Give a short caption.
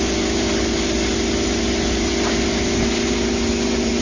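Veneer stitching machine running with a steady hum and hiss.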